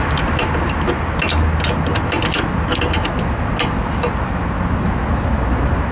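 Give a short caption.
Steady hum of street traffic.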